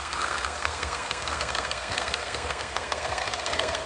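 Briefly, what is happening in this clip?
HO scale model train, a locomotive with double-deck passenger coaches, running along sectional track.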